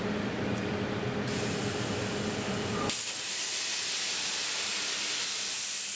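CNC plasma cutter's torch over a 50 mm titanium plate: a machine hum, a high hiss joining about one and a half seconds in, then about three seconds in the arc strikes and a strong, steady hiss of the plasma cutting into the plate runs on.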